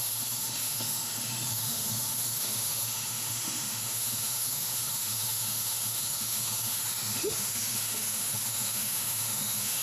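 Kitchen faucet running steadily into a sink of soapy water, with one short sharp sound about seven and a half seconds in.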